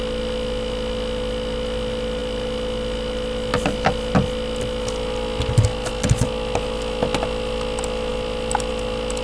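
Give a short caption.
Steady electrical hum with several fixed tones, broken by short clusters of sharp clicks from computer keys and a mouse as an equation is typed.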